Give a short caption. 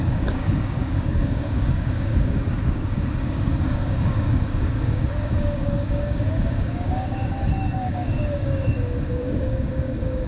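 Steady airflow noise inside an LS7-WL glider's cockpit in flight.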